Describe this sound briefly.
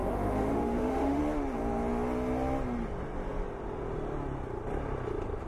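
Bajaj Pulsar RS200's single-cylinder engine accelerating.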